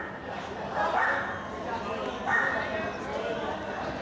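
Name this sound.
dog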